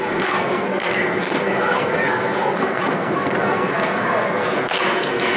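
A baseball bat striking a pitched ball: one sharp crack near the end, over faint background chatter from spectators.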